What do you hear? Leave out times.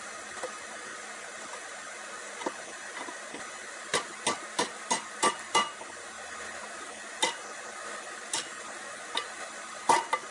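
Hand hammer striking a rebar hook laid on a section of railroad rail used as an anvil.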